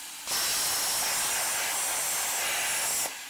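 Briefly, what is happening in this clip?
Plasma cutter arc cutting steel plate with a loud rushing hiss that keeps cutting out and starting again while the trigger is held, about four breaks.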